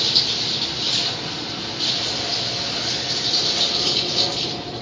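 A water tap running in a steady stream, then easing off near the end.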